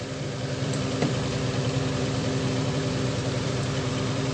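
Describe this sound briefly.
A steady mechanical hum.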